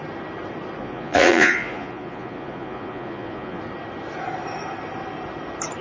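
A single short cough about a second in, over steady room tone.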